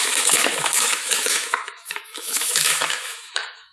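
Paper wrapper of a ream of A4 copy paper being torn open and crinkled: a run of crackling rips that dies down about two seconds in, a second, quieter stretch of rustling, and a sharp click, cutting off abruptly just before the end.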